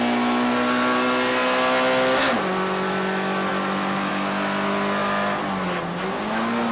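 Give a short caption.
Race car engine heard from inside the cockpit under hard acceleration, rising steadily in pitch and dropping sharply at each upshift.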